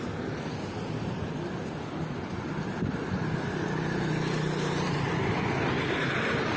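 City street traffic noise, steady, with a sharp knock about two and a half seconds in and a vehicle passing, louder, around two-thirds of the way through.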